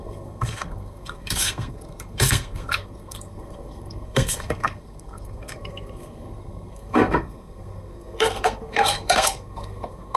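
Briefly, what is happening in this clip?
A metal spoon mixes thick cream through jelly cubes and coconut strips in a plastic bowl, making irregular small clicks and taps against the bowl.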